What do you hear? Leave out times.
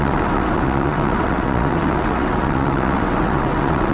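A loader's engine idling steadily.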